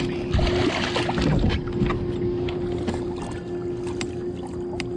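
A bass is landed into a bass boat: a short burst of splashing and bumping from about half a second to two seconds in, then scattered knocks from handling, over a steady electric hum from the boat.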